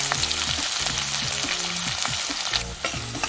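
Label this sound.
frying onions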